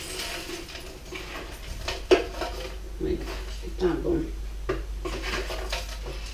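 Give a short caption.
A spoon scraping and knocking against a plastic tub as dark crushed material is spooned into a blender jar: a scatter of light clicks and taps.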